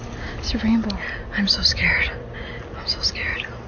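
A woman whispering a few quiet words under her breath, with short breathy hisses between them.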